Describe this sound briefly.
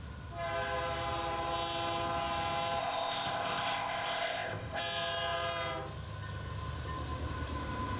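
Canadian Pacific GE AC4400CW diesel freight locomotive sounding its air horn at a grade crossing.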